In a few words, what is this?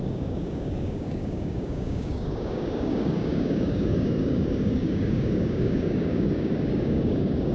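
wind and surf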